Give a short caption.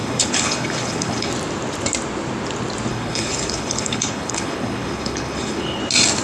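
Raw mutton pieces handled and dropped into a glass bowl of yogurt and spice marinade: small wet knocks and clinks over a steady low hiss.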